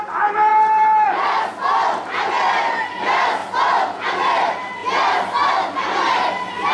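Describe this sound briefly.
Crowd of marchers chanting in Arabic.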